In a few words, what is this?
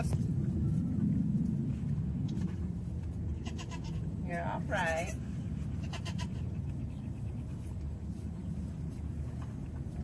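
goat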